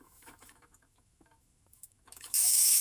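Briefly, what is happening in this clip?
Fishing reel's drag buzzing as a hooked fish pulls line off.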